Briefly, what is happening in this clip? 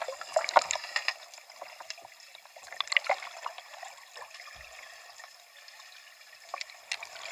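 Water splashing and bubbling around a kayak as it is rolled over and back up, heard from a camera on the deck that goes under the surface.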